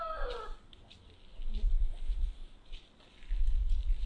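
A rooster crowing briefly at the start, the call falling in pitch, followed by a low rumble on the microphone.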